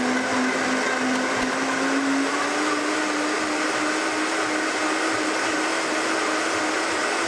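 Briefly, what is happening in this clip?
Harrexco high-speed blender running on its timer, blending banana, apple, carrot and water into a smoothie.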